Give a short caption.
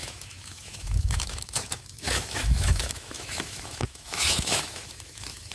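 Dry fallen leaves on the forest floor crackling and rustling irregularly as someone steps and pushes through the leaf litter.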